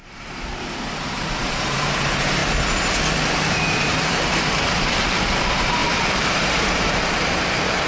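Busy urban traffic and crowd ambience fading in from silence, then holding as a steady wash of noise with a faint low engine hum in the first half.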